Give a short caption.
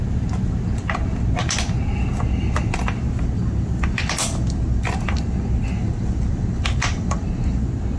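Light, scattered metallic clicks as a rivet-type master link is worked into the ends of a motorcycle drive chain.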